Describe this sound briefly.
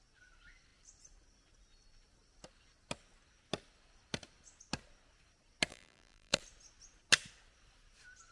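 Machete chopping bamboo.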